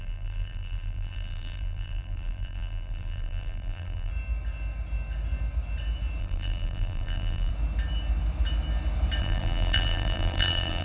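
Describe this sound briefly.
Level-crossing warning bell ringing in fast, even strokes as a CN freight train approaches.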